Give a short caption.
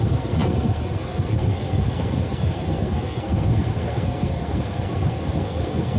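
Steady low rumbling background noise.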